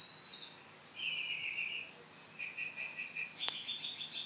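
High, pulsed chirping trills in the background: several short runs of rapid chirps at different pitches, one after another. A single sharp click comes about three and a half seconds in.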